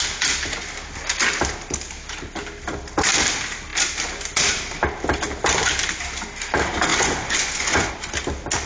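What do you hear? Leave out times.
Willow rods being woven and worked into a hurdle: an irregular run of knocks, taps and clicks of wood on wood with rustling between them.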